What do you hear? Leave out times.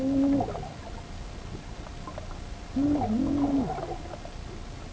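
Muffled, gagged moans from a person held underwater, heard through the water: short, flat-pitched calls in small groups of one to three, fading later on, over a steady low underwater rumble.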